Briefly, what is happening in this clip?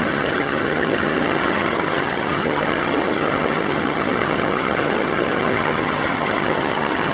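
River water rushing steadily around a hand and fish held in the current, close to the microphone.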